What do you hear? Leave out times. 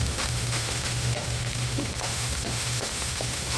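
Shrimp egg fried rice sizzling and hissing in a hot wok as it is stir-fried.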